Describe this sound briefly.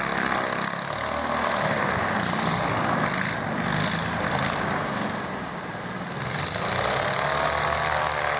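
Airboat's twin-engine tiller air-propulsion unit (Sapsan-18B-2D, two small petrol engines, 18 hp together, driving a 1250 mm wooden propeller) running under power as the airboat moves across snow. The engine note rises and falls several times, with a continuous rush of propeller noise.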